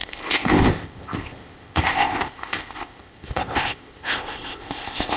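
Scattered scrapes and knocks of a table knife scooping butter from a tub for a bowl of potatoes, with a louder thump about half a second in.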